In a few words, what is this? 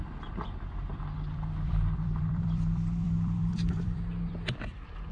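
camera handling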